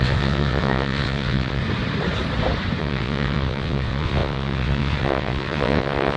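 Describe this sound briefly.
Norfolk Southern freight train passing close by. The last diesel locomotive gives way to double-stack intermodal container cars, with a steady low rumble of wheels rolling on the rails.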